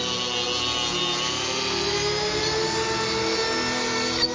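Dremel 4300 rotary tool with a carving burr whining at high speed as it grinds into wood; its pitch dips a little and slowly climbs back. A brief click and break in the sound near the end.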